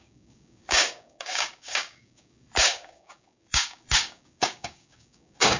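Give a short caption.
Plastic toy guns clicking and clacking as they are handled and worked: many sharp, irregular snaps, with bursts of plastic rattling in between.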